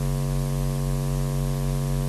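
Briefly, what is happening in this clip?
Steady electrical mains hum with a buzz of overtones, unchanging, from the commentary microphone and sound system left open between announcements.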